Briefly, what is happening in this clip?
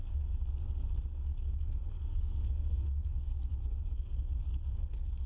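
Motorcycle cruising steadily on the open road: a loud, steady low wind rumble on the microphone over the engine's drone.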